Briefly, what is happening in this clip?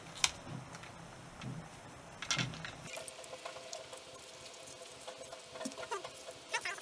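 Handling noise of a plastic dashboard air vent and neoprene rubber seal pieces being worked by hand: a few sharp clicks and taps.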